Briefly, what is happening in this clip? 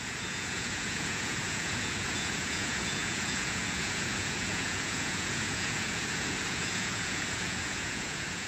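Alpine mountain stream rushing over rocks.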